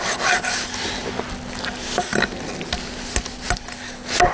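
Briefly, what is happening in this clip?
Cleaver chopping through raw chicken on a wooden cutting board: irregular sharp knocks as the blade strikes the board, with softer cutting and rubbing sounds of the meat being worked between strokes.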